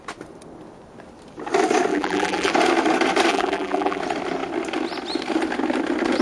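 Plastic toy dump truck pulled on a string over rough asphalt, its plastic wheels making a loud, continuous rattle that starts suddenly about one and a half seconds in.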